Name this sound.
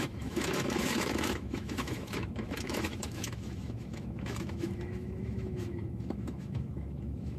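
food wrapper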